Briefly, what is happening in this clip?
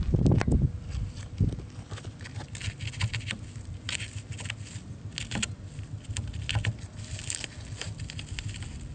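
Plastic wrapping crinkling and tearing in irregular crackles as it is pulled off the hub of a new trailer torsion axle.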